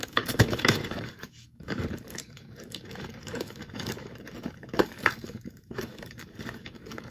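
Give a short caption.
Cardboard box of a toy train track set being opened by hand: irregular tearing, crinkling and rustling of the packaging.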